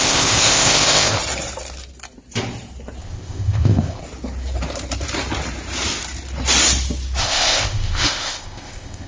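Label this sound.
color sorter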